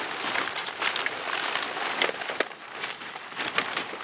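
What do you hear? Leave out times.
Plastic rubbish bags and litter rustling and crumpling as rubbish is stuffed into a woven sack and heaved into a cage trailer, with a few sharp knocks.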